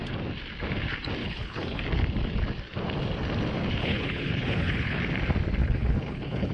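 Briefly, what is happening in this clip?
Wind buffeting the microphone of a camera on a mountain bike ridden along a trail.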